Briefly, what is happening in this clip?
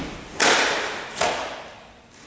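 Sharp thuds and snaps from a karate kata: bare feet stamping on a wooden floor and the cotton gi snapping with each fast technique. There are about seven hits in three quick groups, each ringing briefly in a large hall.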